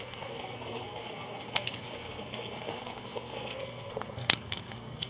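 Sump pump running with a steady mechanical hum. Two sharp knocks sound over it, one about one and a half seconds in and a louder one near the end, as a plastic cap is handled at a clay drain pipe.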